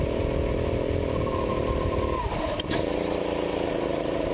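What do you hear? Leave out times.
Go-kart engine heard from onboard as the kart laps the track, engine speed high and steady.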